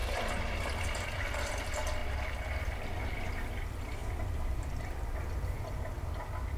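Thin stream of water from a conventional foam-flow kitchen tap falling into a plastic measuring jug, a faint steady splashing as the jug fills.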